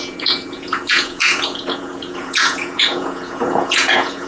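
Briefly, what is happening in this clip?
Close-miked wet eating sounds of sadza and stew eaten by hand.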